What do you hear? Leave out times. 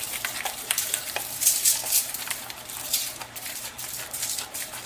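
Adobo seasoning shaken from a plastic shaker onto a foil-lined sheet pan of sliced potatoes, sausage and onion.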